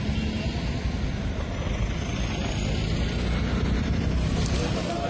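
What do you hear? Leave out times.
Outdoor traffic ambience.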